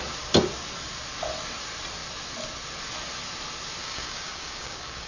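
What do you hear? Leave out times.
Eggs being cracked against the rim of a plastic mixing bowl.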